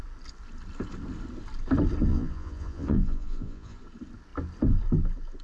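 Irregular low thumps and knocks on a small boat's hull, about seven in all, three of them coming close together near the end.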